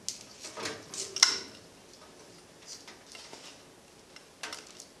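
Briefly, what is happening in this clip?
Handling sounds as a panel-mount neon indicator lamp's wire leads are fed through a hole in a steel cabinet door and the lamp is pressed into the hole.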